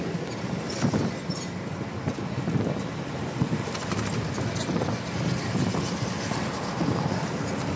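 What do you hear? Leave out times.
A moving vehicle's engine and road noise, steady throughout.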